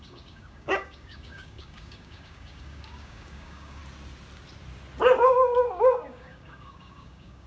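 Puppy yelping: one short sharp yelp about half a second in, then a louder quick run of four or five high, wavering yelps lasting about a second near five seconds in.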